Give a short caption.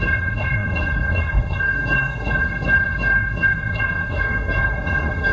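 Two steam locomotives, R class R761 and D3 639, running side by side toward the listener with a low rumble, while a steam whistle holds one long, unbroken chord of several tones.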